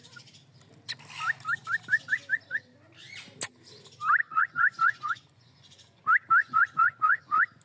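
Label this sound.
cockatiel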